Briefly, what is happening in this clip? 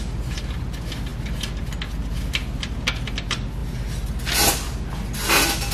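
Rapid, irregular small metallic clicks from hand work on the brake booster's firewall mounting nuts.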